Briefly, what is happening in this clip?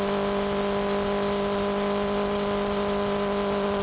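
2006 Suzuki GSX-R1000 K6's inline-four engine running through a full Yoshimura titanium exhaust under way, its note held fairly steady at cruising revs.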